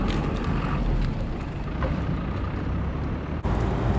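Wind noise on the microphone of a camera riding on a moving bicycle, over steady road and traffic noise. The sound breaks off for an instant about three and a half seconds in.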